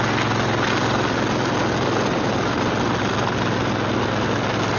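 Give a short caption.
Harley-Davidson V-twin motorcycle engine running steadily at cruising speed, with wind rushing over the microphone.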